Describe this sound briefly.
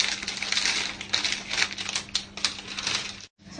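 Clear plastic packaging crinkling and rustling as packets of craft supplies are handled, with small sharp clicks of items being set down.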